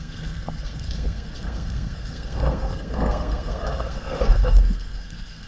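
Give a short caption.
Underwater ambience picked up by a GoPro camera in the sea.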